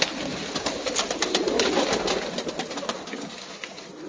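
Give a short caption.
Domestic pigeons cooing softly in a small loft.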